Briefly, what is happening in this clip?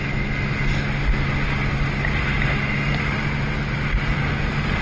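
Steady wind rushing over a GoPro's microphone high in the air under a parasail, with a constant low drone beneath it and a few brief soft buffets.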